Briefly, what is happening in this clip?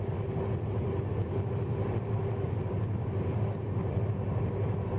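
Shatabdi Express running at speed, heard from inside a passenger coach: a continuous rumble of wheels on rail with a steady hum over it.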